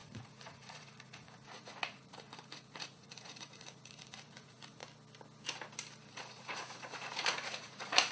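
Scissors snipping through a sheet of paper, a series of faint short cuts with the paper rustling between them, the snips coming closer together and louder in the second half. A faint steady low hum sits underneath.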